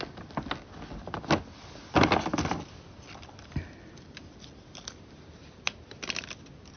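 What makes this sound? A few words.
stickers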